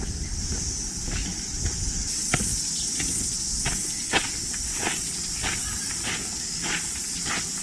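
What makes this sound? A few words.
footsteps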